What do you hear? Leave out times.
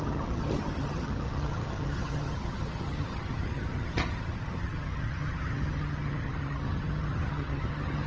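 Town street traffic.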